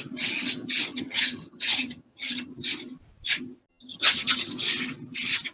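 Paintbrush scrubbing paint onto a stretched canvas: a run of short, scratchy strokes, about two a second, with a brief pause near the middle. A faint steady hum lies underneath.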